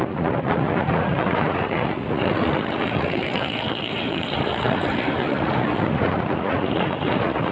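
Wind buffeting the microphone while riding a motorbike, with the engine and road noise running steadily underneath.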